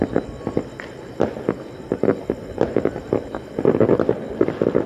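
Fireworks and firecrackers going off around the town, with sharp pops at irregular intervals. About four seconds in, a dense run of rapid crackling starts.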